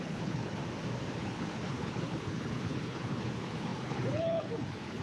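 Steady rush of flowing water, a stream running over rocks, with a brief short voice sound about four seconds in.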